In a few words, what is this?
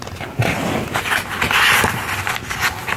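book page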